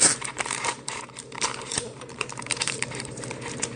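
Foil wrapper of a Pokémon Trading Card Game booster pack crinkling as it is handled and the cards are pulled out of it: a run of irregular crackles.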